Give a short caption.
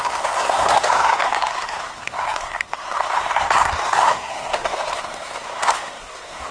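Two remote-control toy cars running, their small motors and gears whirring as the wheels roll, with several sharp knocks along the way.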